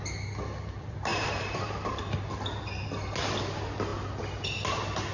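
Badminton rally: rackets smacking the shuttlecock in a few sharp hits about two seconds apart, with short squeaks of shoes on the court between them.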